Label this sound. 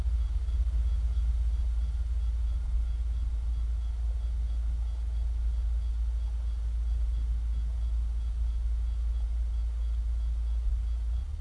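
heavy machinery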